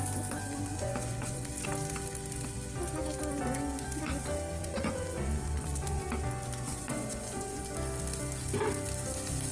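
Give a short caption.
Sliced onions sizzling as they fry in a pan, with a steady hiss, stirred and scraped with a wooden spatula that clicks against the pan now and then.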